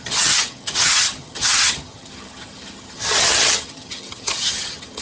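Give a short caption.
Sticky adhesive silk-screen transfer being pressed onto a microfiber fuzzing cloth and peeled off again, a dozen or so short rubbing and peeling strokes in irregular runs. The transfer's adhesive is being dulled with cloth fibre so it is less sticky.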